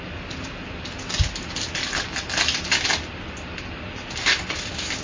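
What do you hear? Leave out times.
Foil trading-card pack wrapper, a Panini Prizm football pack, being torn open and crinkled by hand in two stretches of crackling.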